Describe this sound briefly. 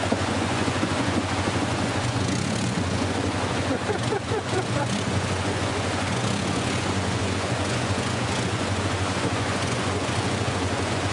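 Fast creek water rushing over rocks close by, with an ATV engine running low and steady underneath as the quad wades up the stream.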